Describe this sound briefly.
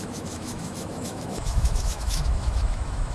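Small metal mixer gears being washed in a shallow pan of cleaning liquid: liquid splashing and dripping, and a toothbrush scrubbing grease off the gears, with a few sharp clicks of metal parts.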